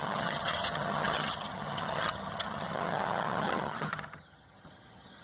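Oven running with its door open, a steady hum, with light clicks as a cake tin is slid onto the wire rack. About four seconds in the oven door shuts with a single knock, and the hum carries on much fainter behind it.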